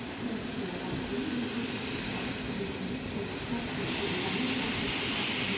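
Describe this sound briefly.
PKP Intercity passenger carriages rolling slowly past as the train pulls into the station, steel wheels running on the rails.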